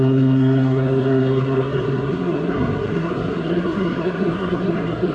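Final chord on an acoustic guitar ringing out and fading away over about three seconds, leaving a steady low hum of room noise.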